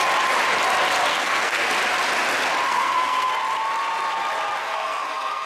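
Concert audience applauding, slowly dying away.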